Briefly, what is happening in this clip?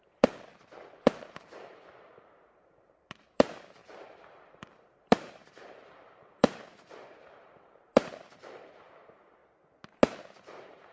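Bahamas 1 fireworks cake, a 25-shot 20 mm compact, firing.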